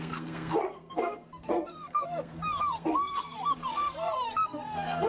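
Seven-week-old English mastiff puppies whining and yipping, a quick run of high, bending cries that starts about a second in. The pups are shut in a small box and want to get out.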